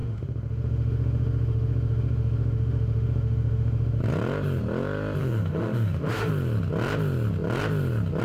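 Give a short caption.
Yamaha MT-07's parallel-twin engine idling through the stock exhaust.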